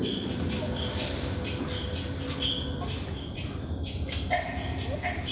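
A steady low rumble of room background noise, with faint voice sounds, most plainly about four and a half seconds in.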